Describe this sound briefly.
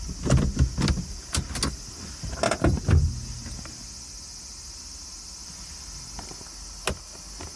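Car driving, heard from inside the cabin.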